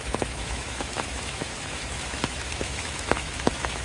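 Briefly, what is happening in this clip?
Steady rain falling through trees onto wet fallen leaves, with scattered sharper drops landing at irregular moments.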